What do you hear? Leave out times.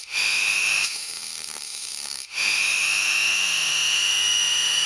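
Handheld rotary tool with a small cutting disc running at a steady high whine, with three louder grinding passes as the disc bites into the metal of a phone board's SIM card reader.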